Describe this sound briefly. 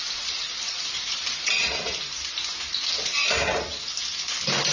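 Potato chips deep-frying in a wok of hot oil, a steady sizzle, with a metal skimmer knocking against the wok and a stainless steel steamer pot as the fries are lifted out. The knocks come a dozen or so times, in two clusters.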